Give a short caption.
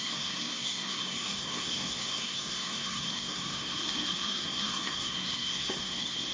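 Large band saw with big spoked wheels running and sawing lengthwise through a log, a steady high whine over a hissing rush of blade and wood.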